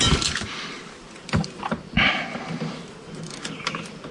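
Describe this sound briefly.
Hands working on dash wiring: a few sharp clicks and clinks as wires and connectors are handled and a pair of wire crimpers is picked up.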